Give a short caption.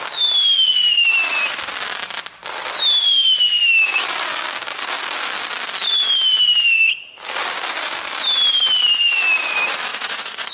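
Fireworks going off in quick succession.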